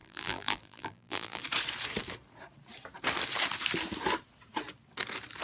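Thin white tissue wrapping paper rustling and crinkling as it is lifted and folded back inside a cardboard box, in short irregular spurts with brief pauses.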